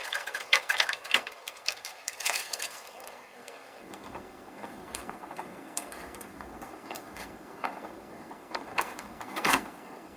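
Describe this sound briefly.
Bench handling noises from hands building a foam-board model plane: scattered light clicks and taps.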